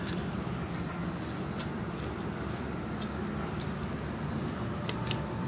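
Small metal hand trowel digging into potting soil in a terracotta pot, loosening the top layer to take it out, with scattered light clicks and scrapes. A steady low hum runs underneath.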